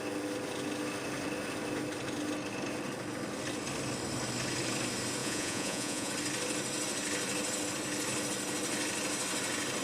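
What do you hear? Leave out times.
Scattered knocks and clicks of the metal plate being handled.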